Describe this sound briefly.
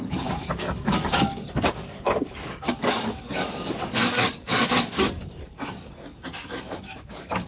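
Timber shuttering planks being handled and passed up through steel scaffolding: irregular knocks and clatter of wood against wood and metal.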